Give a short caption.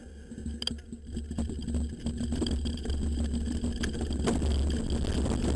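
Rocky Mountain Flatline downhill mountain bike setting off and rolling down a bumpy grass-and-dirt track.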